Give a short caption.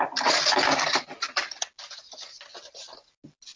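Thin paper being handled and cut with scissors.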